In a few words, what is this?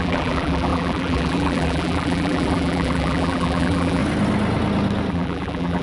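tractor engine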